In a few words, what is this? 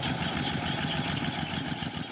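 engine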